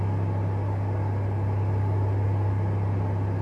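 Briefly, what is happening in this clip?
A steady low hum with a faint hiss and a thin high whine, not changing in level.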